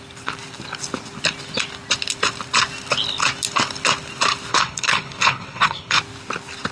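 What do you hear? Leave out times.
Horse's hooves at a canter on grass and dirt, a quick uneven run of sharp thuds and crunches.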